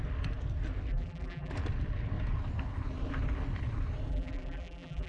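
Mountain bike ridden over a rough dirt track: a heavy, steady rumble of wind buffeting the microphone, with tyre noise and scattered sharp rattles and clicks from the bike over the bumps.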